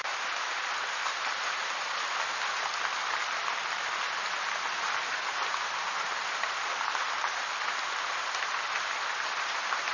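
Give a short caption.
Steady rain: a dense, even hiss of many drops with fine scattered ticks.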